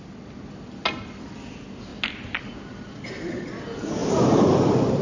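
Snooker shot: a cue tip strikes the cue ball about a second in, and about a second later two sharp clicks follow as the cue ball hits the balls. Near the end a swell of audience noise rises and fades.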